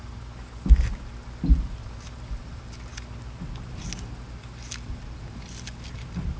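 Baby red-footed tortoise biting and tearing salad leaves: small crisp crunching clicks every second or so. Two dull low thumps, the loudest sounds, come about a second and about one and a half seconds in, over a steady low hum.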